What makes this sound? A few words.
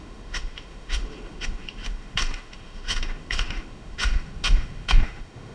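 barnacle scraper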